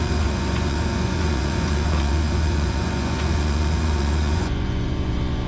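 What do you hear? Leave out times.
Heavy machinery engine running steadily at idle.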